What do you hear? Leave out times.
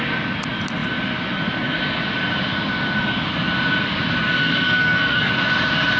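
Airbus A321-271NX's two Pratt & Whitney PW1100G geared turbofans running during the landing rollout.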